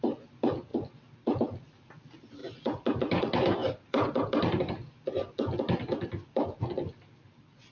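A man muttering quietly in short, broken phrases while writing on a whiteboard, going quiet about a second before the end.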